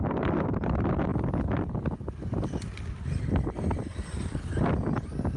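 Wind buffeting the microphone over a Maverick Strada RX radio-controlled car driving on tarmac, its electric motor giving a faint high whine that rises in pitch as it speeds up near the end.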